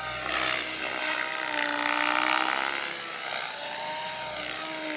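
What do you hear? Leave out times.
Electric 700-size RC helicopter in flight: its rotor and motor whine sweeps up and down in pitch again and again as it passes to and fro and manoeuvres.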